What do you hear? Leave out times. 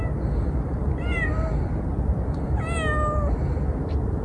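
Feral cat meowing again and again.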